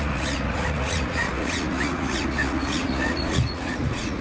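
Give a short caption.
Fly line being pulled by hand through a fly rod's guides, a quick rhythmic rasping stroke after stroke.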